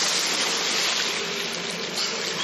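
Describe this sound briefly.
Steady hum and wash of water noise as heard from a small boat on the water, with no distinct events.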